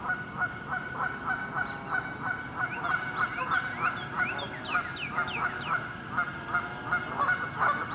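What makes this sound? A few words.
goose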